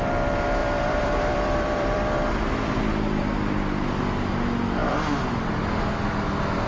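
Motorcycle engine running while riding, with heavy wind rumble on the microphone; the engine note holds steady, then shifts lower about two and a half seconds in.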